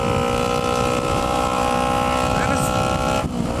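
Kawasaki Ninja 250R's parallel-twin engine running very loud and steady at cruising speed through an Atalla aftermarket exhaust that has come out of place, so it sounds almost like a straight pipe. The engine note drops away near the end.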